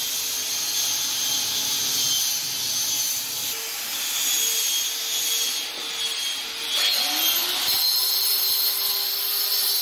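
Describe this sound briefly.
Scraping and rubbing of natural stone cladding tiles being slid and pressed into place on a wall, over a steady hiss.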